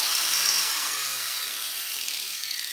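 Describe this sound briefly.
Angle grinder fitted with a 'wheel of death' stripping heavy rust off a steel lorry chassis rail.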